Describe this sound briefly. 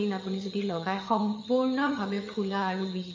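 A woman speaking continuously, with a steady high-pitched whine underneath.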